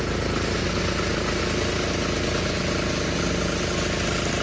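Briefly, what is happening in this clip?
Cub Cadet 760 ES 33-inch walk-behind mower's engine running steadily under load as it cuts grass.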